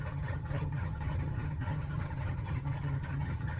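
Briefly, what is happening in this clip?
A cammed Chevrolet Silverado 4.8-litre V8 with a BTR Stage 4 truck cam idling, a loud, steady, pulsing exhaust note.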